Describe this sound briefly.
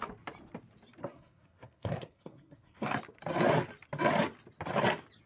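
A small metal trowel scraping bird droppings off a board cage-floor liner into a bucket.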